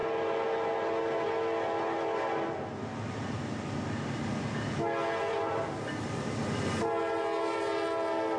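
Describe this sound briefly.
Norfolk Southern GE D9-40CW diesel freight locomotive approaching and sounding its multi-chime air horn in three long blasts.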